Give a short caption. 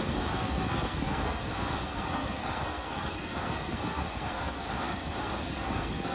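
Diesel shunting locomotive engine running steadily with a regular pulsing beat, and wind buffeting the microphone.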